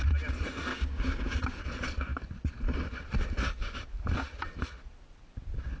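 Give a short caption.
Wind buffeting an action camera's microphone in an uneven low rumble.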